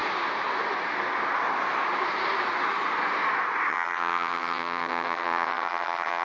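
Steady rushing noise of motorway traffic and jet aircraft at an airport, with no single event standing out.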